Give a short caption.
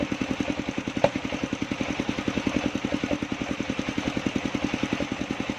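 Engine-driven table circular saw running steadily with a fast, even engine pulse as boards are ripped lengthwise.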